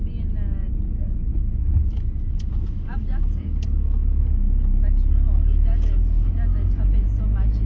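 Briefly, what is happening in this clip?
A car being driven, heard from inside the cabin: a steady low rumble of engine and tyres on wet road, with faint voices now and then.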